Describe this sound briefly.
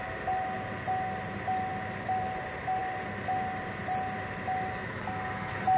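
A Buick LaCrosse's interior warning chime repeating steadily.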